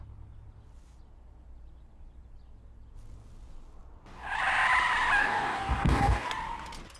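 Vehicle tires squealing in a skid, the squeal sliding downward in pitch, with a heavy thump about five and a half seconds in.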